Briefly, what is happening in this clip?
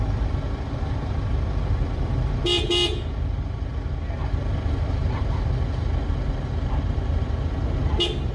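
Car horn sounding in short, irregular beeps as a pug standing on the driver's seat presses the steering-wheel horn pad with its paws.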